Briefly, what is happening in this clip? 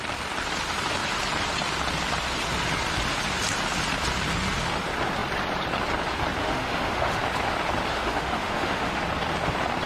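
Steady rain falling, an even hiss of drops.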